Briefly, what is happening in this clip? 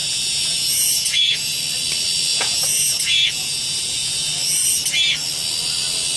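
Cicadas singing in the trees: a steady high-pitched buzz.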